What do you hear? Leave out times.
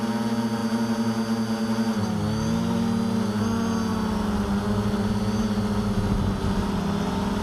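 A DJI F450-clone quadcopter's four 1100 kV brushless motors and 9x5 carbon propellers run with a steady pitched hum.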